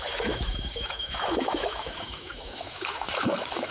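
A hooked jelawat fish thrashing at the river's surface, a few irregular splashes against a steady background hiss.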